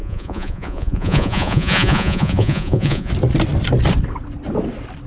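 Wind buffeting the microphone and water slapping against a small fishing boat's hull, with a run of short knocks and clatters in the middle and again near the end.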